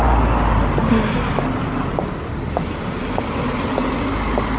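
Footsteps of slip-on shoes on paving slabs, short even taps about every 0.6 s at walking pace, over a steady low rumble of street noise.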